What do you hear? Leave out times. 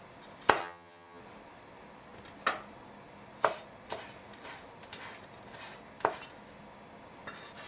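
Kitchen knife chopping small henbit sprigs on a wooden cutting board: about seven sharp, irregular knocks of the blade on the board.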